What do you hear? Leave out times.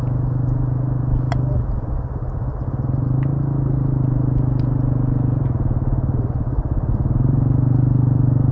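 An engine running steadily with a low, pitched hum.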